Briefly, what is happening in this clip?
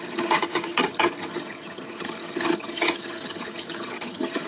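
Crockery clinking as dishes are scrubbed with a sponge in a stainless steel sink.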